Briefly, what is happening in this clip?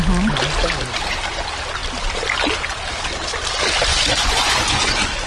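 Shallow seawater sloshing and trickling around a wading man's legs and a small outrigger boat, with water streaming off a mesh net bag of sea urchins as it is lifted out. A low rumble runs underneath, and a few sharp knocks sound.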